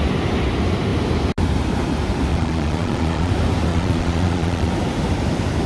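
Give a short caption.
Mountain creek in flood, running high over its banks and rushing through white-water rapids in a steady wash of water noise.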